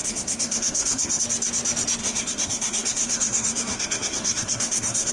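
A coarse 00-cut Grobet Swiss file rasping back and forth in quick, even strokes, about five a second, over the hardened acrylic overcoat on a metal Dukoff saxophone mouthpiece tip. The strokes are roughing the freshly set acrylic into shape and taking down its high spots.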